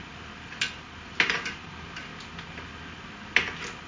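Fishing rods being handled and pressed tip-first against a wall: three short, light clicks and taps, the first faint, in an otherwise quiet room.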